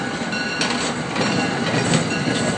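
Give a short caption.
NJ Transit commuter train passing.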